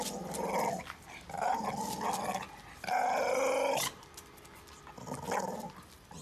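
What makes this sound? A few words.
dog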